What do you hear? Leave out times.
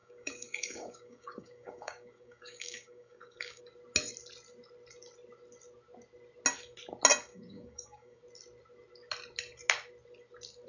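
Close-up eating sounds of spaghetti: wet chewing and mouth clicks, with a metal fork clinking and scraping on the plate as noodles are twirled, in irregular short ticks over a faint steady hum.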